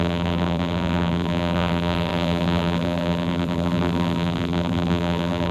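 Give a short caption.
Steady rush of compressed air from a gravity-feed spray gun spraying paint onto a car door, with a faint steady hum underneath.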